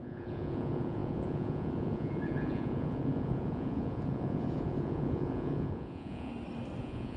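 Stationary Rokumon sightseeing train, a converted 115-series electric multiple unit, humming from its onboard equipment while it waits at the platform: a steady drone with low hum tones. About six seconds in the hum fades a little and a higher hiss takes over.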